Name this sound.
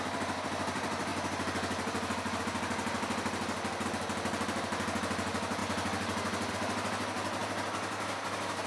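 motorcycle engine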